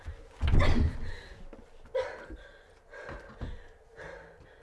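A heavy thump about a second in as one person shoves another into a closet. Softer scuffling and gasping breaths follow.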